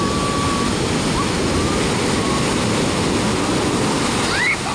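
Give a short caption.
Ocean surf breaking and washing up a shallow sandy beach, a steady rushing wash.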